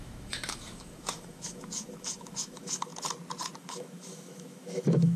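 Irregular light clicks, ticks and scrapes of small hard parts being handled, as a light bulb is worked into its socket. A louder low hum comes in near the end.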